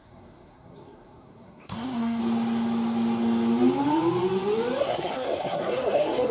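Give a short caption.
A diesel passenger train pulling away.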